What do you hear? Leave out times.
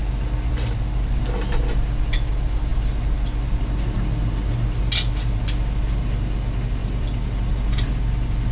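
Scattered sharp metallic clinks and taps of thin stainless steel rod being handled and bent by hand.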